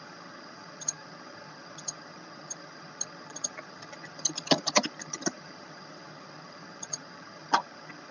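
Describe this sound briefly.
Keys clicking on a Lenovo laptop keyboard.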